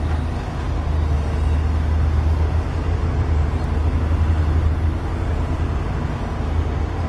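Steady low rumble of engines and road traffic in a city street, with no distinct impacts.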